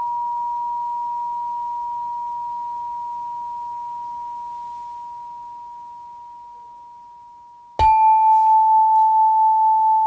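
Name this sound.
chime tone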